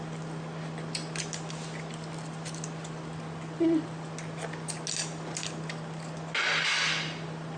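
Light scattered clicks of a metal fork and spoon against mussel shells and a plate while eating baked mussels, with a brief louder hiss about six and a half seconds in, over a steady low hum.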